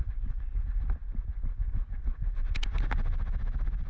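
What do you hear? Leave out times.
Thumping and rubbing of a GoPro strapped to a small dog's back as the dog runs, its quick footfalls jolting the harness.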